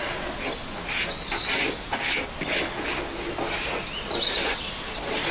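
Pastry brush dabbing and sweeping melted butter over the top of a baked sponge cake: a run of soft, wet brushing strokes.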